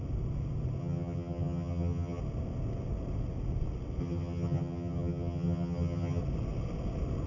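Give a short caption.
Road and engine noise inside a moving car's cabin: a steady low rumble.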